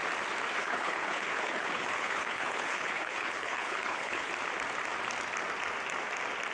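Audience applauding steadily at the close of a lecture, a dense patter of many hands clapping.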